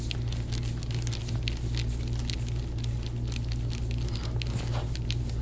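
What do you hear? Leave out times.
Soft, continual crackling and rustling of a forearm-and-elbow deep-tissue massage pressing and working over a bare back on a padded treatment table, over a steady low hum.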